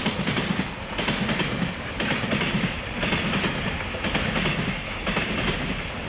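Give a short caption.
Wheels of a long JR Freight container train clacking over rail joints in a steady, even rhythm as the wagons roll past.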